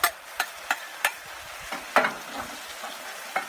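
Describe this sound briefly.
Quails and plums sizzling on a hot plancha while metal spatulas scrape and clack against the steel plate as the birds are turned and stacked.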